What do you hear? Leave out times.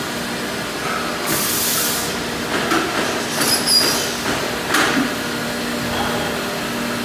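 Injection moulding machine running: a steady machine hum with held tones, broken by occasional knocks and clanks.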